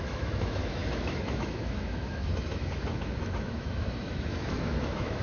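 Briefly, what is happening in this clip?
Double-stack container train rolling past close by: a steady rumble of steel wheels on rail, with frequent clicks as the wheels cross rail joints.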